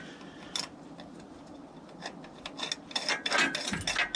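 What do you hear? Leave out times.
Ratchet wrench clicking in short runs with pauses between, along with clinks and knocks of steel parts, as bolts on a sawmill frame are tightened.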